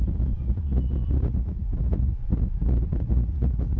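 Loud rustling rumble of a clip-on microphone rubbed by clothing as the arm moves, with irregular scratchy strokes of a marker writing on a whiteboard.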